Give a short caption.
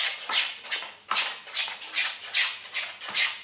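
Sticky chicken meatball dough, thick with tapioca flour, being mixed in a plastic bowl.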